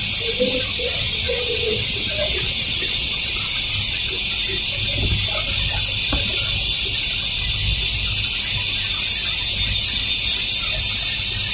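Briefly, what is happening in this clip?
Siemens iQ100 front-loading washing machine running late in its cycle.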